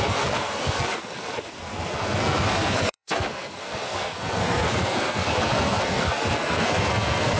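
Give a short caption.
Large waterfall with a heavy flow crashing over a rock ledge: a loud, steady rush of water.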